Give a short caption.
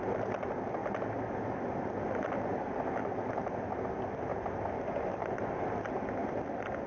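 Cab interior of a 1987 Ford Ranger pickup with its 2.9 L Cologne V6 at road speed: steady engine, road and wind noise, with frequent small clicks and rattles.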